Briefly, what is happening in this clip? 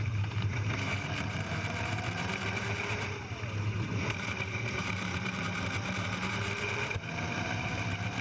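Power Racing Series electric kart at race speed, heard onboard: the electric drive motor whines up in pitch again and again as the kart accelerates, over a steady, loud rumble of the running gear.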